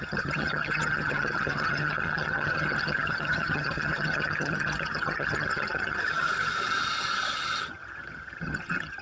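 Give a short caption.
Scuba diver breathing through a regulator, heard inside a GoPro underwater housing: a short hiss on each inhalation.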